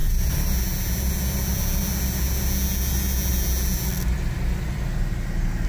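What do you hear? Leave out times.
Jeep Cherokee XJ engine started from cold.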